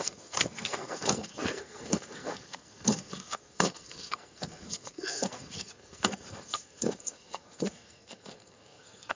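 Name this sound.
digging stick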